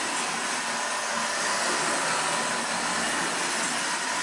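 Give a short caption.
Battery-powered Distler H0 toy trains running on sectional track: the steady whir of their small electric motors with the running noise of the wheels on the rails.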